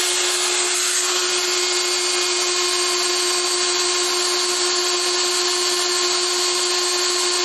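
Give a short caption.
Shapeoko CNC router's Carbide 3D spindle running at a steady high whine while milling a black acrylic sheet.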